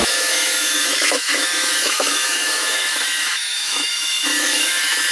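Roomba i7 robot vacuum running, a steady motor whine over a hiss of suction, with two light knocks about one and a half seconds in.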